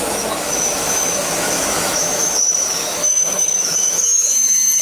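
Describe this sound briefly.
Diesel passenger train pulling into a station and running slowly along the platform with a steady rumble.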